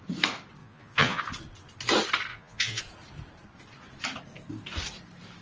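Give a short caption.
A series of irregular knocks and bangs, about nine.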